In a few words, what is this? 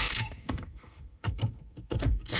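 cordless drill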